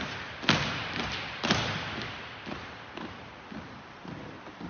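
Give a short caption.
A squad of drill cadets marching in step on a hardwood gym floor, their shoes striking together and echoing in the hall.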